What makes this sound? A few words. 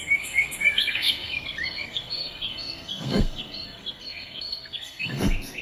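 birds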